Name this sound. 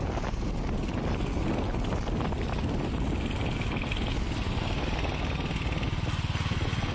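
vehicle engine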